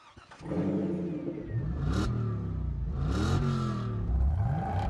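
Car engine revving up and down about three times, its pitch rising and falling with each rev, then fading out near the end.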